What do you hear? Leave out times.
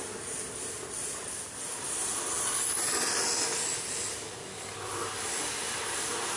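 Radio-controlled drift car sliding around an indoor track.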